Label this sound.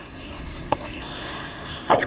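hammer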